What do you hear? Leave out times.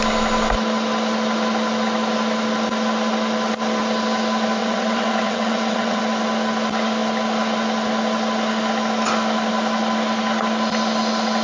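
Milling machine running with a steady hum, spinning a 5 mm carbide end mill.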